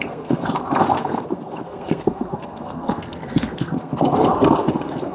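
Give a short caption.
Fat-tyre full-suspension e-bike ridden hard over rough trail: knobby tyres crunching over dirt, with an irregular run of clicks, knocks and rattles from the bike.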